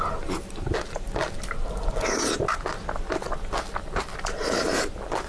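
A person eating spicy cold bibim-guksu noodles close to the microphone: wet chewing with many small mouth clicks, and two longer slurps as noodles are drawn in, one a little before the middle and one near the end.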